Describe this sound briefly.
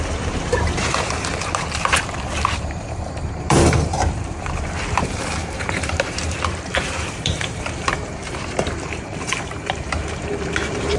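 Spaghetti and lobster in sauce being stirred and tossed in an aluminium pan with a wooden spoon: wet clicks and scrapes over a steady sizzle, with a few louder knocks of the spoon against the pan.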